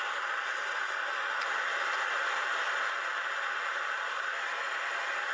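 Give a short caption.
Propane forge burner running with a steady rushing hiss.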